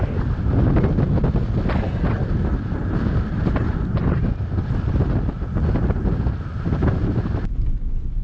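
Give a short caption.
Wind buffeting the microphone of a camera mounted on a pickup truck's hood as the truck drives a gravel road, over a low road rumble.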